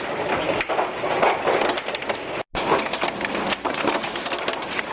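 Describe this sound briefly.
Hail mixed with heavy rain pelting a wooden deck, a loud, dense, steady clatter of small hard impacts.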